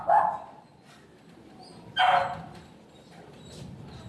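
A dog barking: two quick barks at the start and a single bark about two seconds later.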